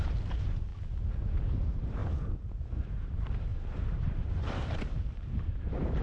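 Wind buffeting a moving skier's camera microphone as a steady low rumble, with the hiss of skis scraping through snow swelling at each of several turns.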